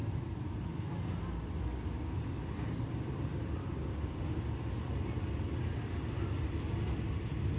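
Passenger train starting to pull out of the station: the coaches roll slowly past the platform with a steady low rumble that builds slightly.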